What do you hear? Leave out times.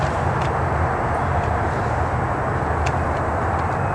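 Steady low background noise, an even rumble and hiss, with a few faint ticks scattered through it.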